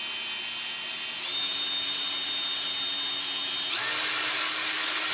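Ferrex Pro 40V brushless cordless combi drill running, its motor whine stepping up in pitch and getting louder twice, about a second in and again about three and a half seconds in.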